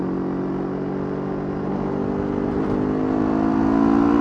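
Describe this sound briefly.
Honda CB500 motorcycle engine heard from the rider's seat, pulling up through the gears.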